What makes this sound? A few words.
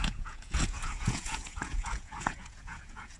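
dog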